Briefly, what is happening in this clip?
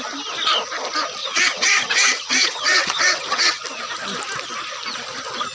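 A mixed flock of domestic ducks and chickens calling.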